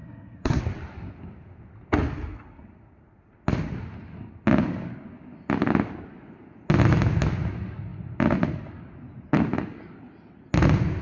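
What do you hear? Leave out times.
Aerial firework shells bursting one after another.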